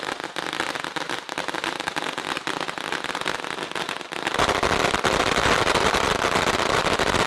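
A long string of red Chinese firecrackers going off in a rapid, unbroken crackle of small bangs, louder and closer from about four and a half seconds in.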